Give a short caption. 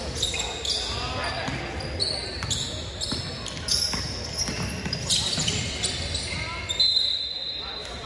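Basketball being dribbled and bounced on a hardwood gym floor, with sneakers squeaking and players calling out, all echoing in a large hall.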